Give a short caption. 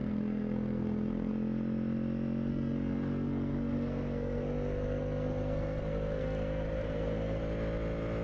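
Ducati Streetfighter V4's V4 engine running under way in third gear.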